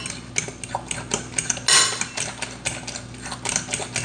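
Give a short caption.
Metal spoon stirring a thick banana, egg and oat batter in a glass bowl, clinking against the glass in quick, irregular taps.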